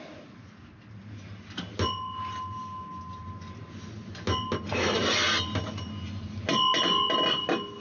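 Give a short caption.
Metal tools and hardware clinking and clattering.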